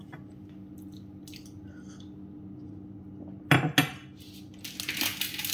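Foil wrapper of a chocolate snack crinkling near the end, after a couple of sharp knocks about four seconds in. A steady low hum runs underneath.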